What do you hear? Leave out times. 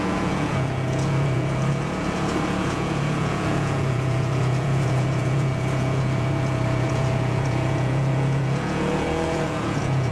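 Vehicle engine running steadily as it creeps along a dirt trail.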